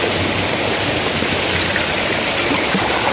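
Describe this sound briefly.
Shallow creek water running over rocks, with hands splashing in it to clear leaves and debris from the water supply's intake.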